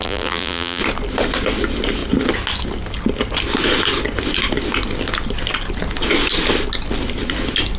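Tuc Baked Bites crackers being chewed on toothless gums: irregular crunching, several small crunches a second.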